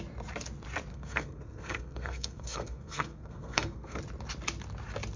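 A deck of gold-printed tarot cards being shuffled by hand: a steady run of quick, irregular card slides and snaps.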